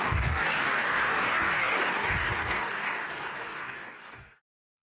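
Audience applauding at the end of a talk, fading gradually and cutting off abruptly about four and a half seconds in, with two brief low thumps in the first half.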